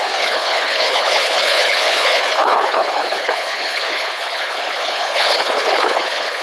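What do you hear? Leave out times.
Rough storm surf: waves breaking against a concrete jetty and rocks, with a steady wash of foam and spray.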